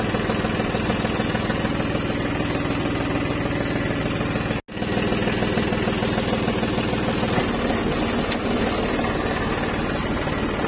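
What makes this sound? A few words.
tractor engine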